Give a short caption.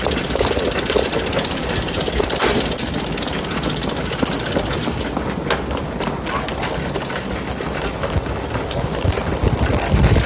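Light, rapid ticking of a bicycle's freewheel hub as the bike coasts, over quiet street ambience.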